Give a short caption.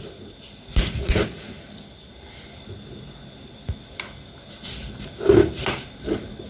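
Torque-adjustment collar of a cordless hammer drill being turned by hand, its detents giving short, irregular runs of sharp clicks with pauses between.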